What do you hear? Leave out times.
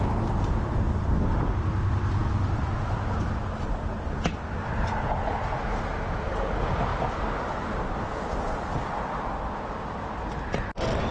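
Steady low rumble of road traffic passing close by.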